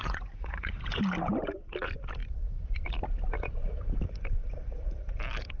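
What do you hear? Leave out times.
Sea water splashing and sloshing against an action camera held at the surface, with many short splashes over a constant low rumble. There is gurgling as the camera dips under the water.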